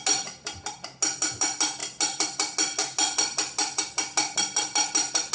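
A fork beating egg whites by hand in a white ceramic bowl: quick, even strokes, about five a second, each clicking against the side of the bowl.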